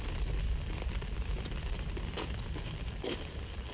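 Footsteps on wet gravel: a few sharp crunches, the loudest about three seconds in, over a steady low rumble.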